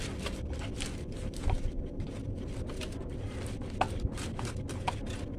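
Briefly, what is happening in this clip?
Aluminium foil crinkling and crumpling as hands fold and press it into a packet around a whole fish, with irregular crackles throughout.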